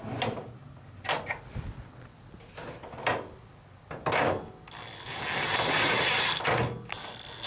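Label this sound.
cordless driver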